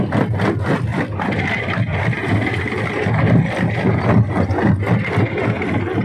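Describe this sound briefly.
Rock crusher at work: its engine runs steadily under a continuous dense clatter and rattle of rock being broken and scraped through the machine.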